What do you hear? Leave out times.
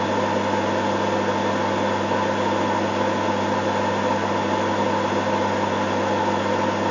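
TRS-80 Model II computer running: a steady hum of its cooling fan and power supply, with several constant tones, while it copies files to an IDE drive.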